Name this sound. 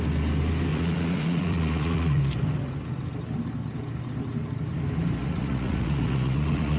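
truck engine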